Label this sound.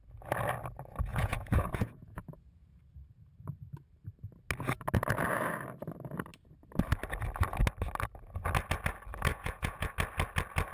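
paintball marker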